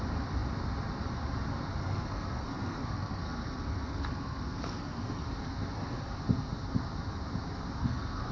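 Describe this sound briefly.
Steady room noise with no clear source.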